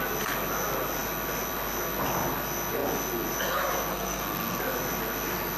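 Steady electrical hum with faint murmuring voices in the background, and one sharp click about two-thirds of half a second in.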